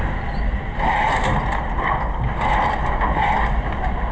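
Shooting range target carrier bringing a paper target back to the booth, its mechanism rattling, with a sharp click about one and a half seconds in.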